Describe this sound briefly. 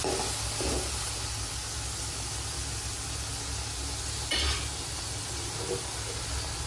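Onion-tomato masala with a garlic, green chilli and coriander paste frying in a kadhai over a high flame, sizzling.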